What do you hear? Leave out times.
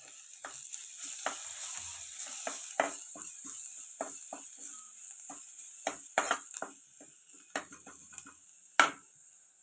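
Sliced garlic sizzling in hot coconut oil in an aluminium pressure-cooker pan, stirred with a plastic spatula that scrapes and knocks against the pot many times.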